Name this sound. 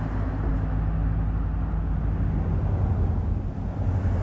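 engine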